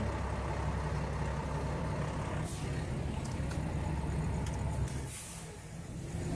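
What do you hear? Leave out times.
Fire engine siren sounding in quick, repeated falling sweeps.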